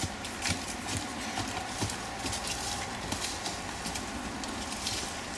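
Hoofbeats of a ridden horse on a dirt paddock: dull, uneven thuds a few times a second.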